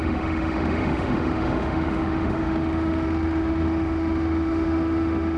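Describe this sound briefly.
Running sound inside a JR East E531 series electric train's motor car at speed: a steady rumble of wheels on rail with a hum held at one pitch from the traction motors beneath the floor.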